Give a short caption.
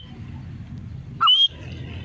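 Grey francolin calling: three short rising notes.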